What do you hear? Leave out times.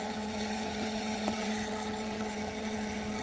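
Motorboat engine running steadily at speed.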